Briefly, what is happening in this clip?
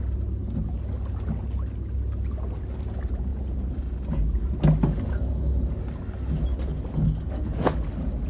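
Sounds aboard a sailboat under way.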